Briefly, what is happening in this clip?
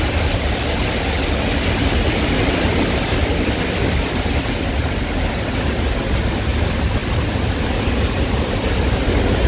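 Derecho winds and driving rain make a steady rushing noise, with a deep rumble of wind buffeting the microphone.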